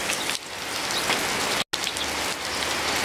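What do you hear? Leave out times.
Steady rain falling, an even hiss of many drops.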